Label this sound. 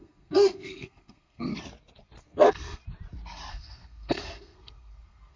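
dog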